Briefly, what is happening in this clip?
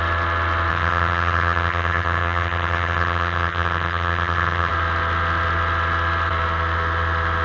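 Paramotor engine and propeller running steadily at constant cruise throttle, a continuous drone with no change in pitch.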